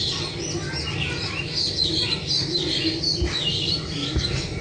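Small birds chirping repeatedly over a low steady hum, with two brief low thumps about a second apart in the second half.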